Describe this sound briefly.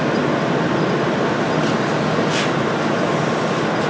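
A steady, even background noise.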